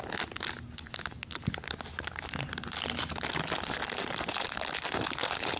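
Clear plastic zip bag crinkling as it is handled around a small USB meter, a run of irregular crackles that gets denser and louder about halfway through.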